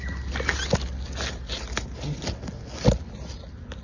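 Scattered rustling, scraping and clicking from dry leaves and grass being walked over and handled during yard cleanup, over a steady low rumble. There is one sharp, loud knock about three seconds in.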